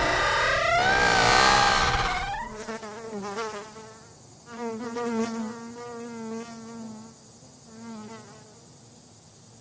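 An insect buzzing, its pitch wavering and gliding. It comes in several passes that fade out near the end.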